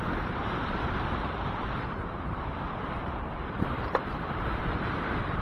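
Wind buffeting the microphone of a moving bicycle, gusting stronger near the end, with a single short click about four seconds in. The gusty wind comes from the approach of a hurricane.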